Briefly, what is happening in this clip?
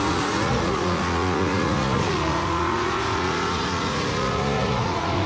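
Coyote-powered Fox-body Mustang drag car idling at the starting line.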